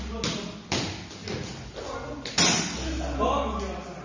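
Steel training longswords meeting in a sparring exchange, with hits on padded armour: a quick run of sharp knocks and clatters, the loudest about two and a half seconds in.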